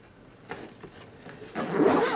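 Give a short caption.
Rustling and crinkling of a new nylon bowling bag and its plastic wrapping being handled.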